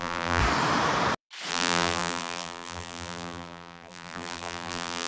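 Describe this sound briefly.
Small waves washing onto a sandy beach, with wind on the microphone.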